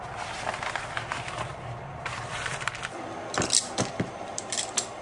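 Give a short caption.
Water splashing and dripping, with many small clinks, taps and brief high pings of glass and brushes being handled while painting gear is cleaned.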